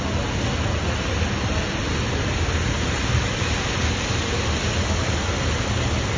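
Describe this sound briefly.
Bus interchange ambience.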